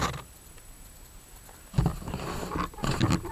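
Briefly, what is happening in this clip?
Handling noise from the nose camera of an RC plane lying in grass: scattered knocks, clicks and scrapes.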